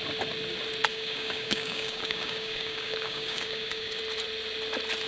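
A steady hum holding one pitch, with a few scattered sharp clicks or ticks over it.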